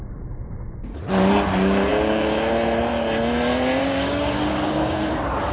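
Race car engine on an ice track: after about a second of dull, muffled running, it revs with the pitch climbing steadily for about four seconds, over a loud hiss of tyre and wind noise, then briefly drops and picks up again near the end.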